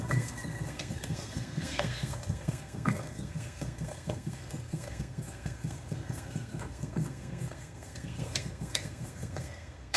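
Wire whisk stirring milk in a steel pot, with a rapid uneven rustle and scattered light clinks of metal on metal. There is a sharper clink a little after ten seconds.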